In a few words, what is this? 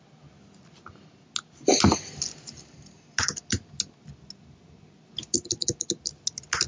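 computer keyboard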